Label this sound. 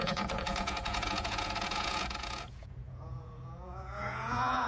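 coins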